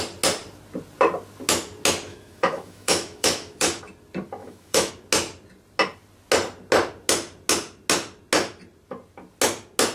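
Hammer blows on a steel drift bar, driving a home-made steel pickaroon head down onto its wooden handle: a steady run of sharp metallic strikes, about two or three a second, each with a short ring, pausing briefly around the middle, some blows lighter than others.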